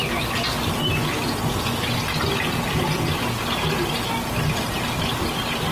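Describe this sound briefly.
Concentrated coolant poured from a plastic jug into a car radiator's filler neck: a steady, faint trickle of liquid with scattered small clicks and knocks from the jug.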